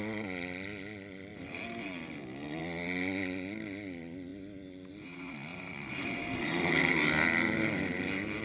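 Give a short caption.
Motocross bikes' engines revving hard as they pass on the dirt track, their pitch rising and falling with throttle and gear changes.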